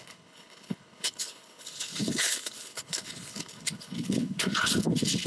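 Metal pellet tin being handled and opened to get at lead air-rifle pellets: scattered sharp clicks and taps, then a louder stretch of rattling and rustling about three and a half seconds in.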